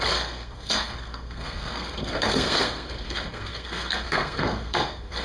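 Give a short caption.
Gift wrap and tissue paper crinkling and rustling as presents are unwrapped, in irregular bursts with a few sharper, louder crackles.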